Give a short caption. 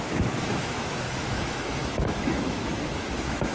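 Aerial firework shells bursting over the sea: about seven sharp bangs, some in close pairs, over a steady wash of surf.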